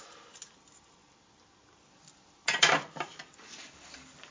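Metallic clinks of tools being handled and set down: a few light clicks, then a short loud clatter nearly three seconds in.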